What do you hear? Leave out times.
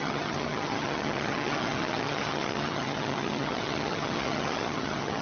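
Sea surf washing steadily onto the beach, an even hiss of breaking waves that swells a little now and then.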